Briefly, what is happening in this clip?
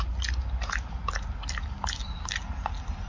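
Boston terrier gnawing and chewing on a chew-stick treat: faint, irregular clicks and crunches of teeth on the stick.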